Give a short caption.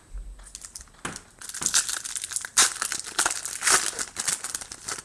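Foil trading-card pack wrapper being torn open and crinkled by hand.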